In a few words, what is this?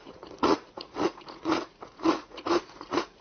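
chewing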